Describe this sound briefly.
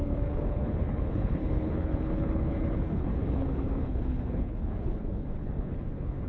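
Bajaj Dominar 400's single-cylinder engine pulled hard through the gears.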